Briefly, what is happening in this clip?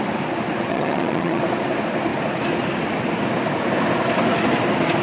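Class 37 diesel locomotive's English Electric V12 engine working hard, heard from beside the cab.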